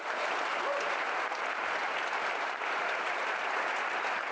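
Audience applauding: many hands clapping in a dense, steady patter, with cast members on stage clapping along.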